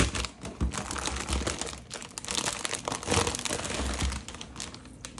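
Clear plastic packaging sleeve crinkling in irregular bursts as hands open it and slide the paper kit items out of it, loudest just after the start.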